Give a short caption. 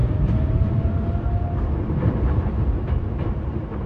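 Hankyu 3300 series electric train accelerating.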